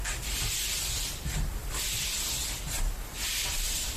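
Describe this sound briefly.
Straw broom sweeping a floor.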